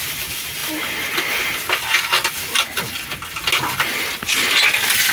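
Scattered small clicks and crinkles of a medicine packet and thin plastic gloves being handled, coming more often from about one and a half seconds in.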